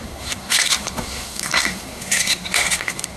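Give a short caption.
Tissue paper and plastic cosmetic sachets rustling and crinkling as a beauty box is unpacked by hand.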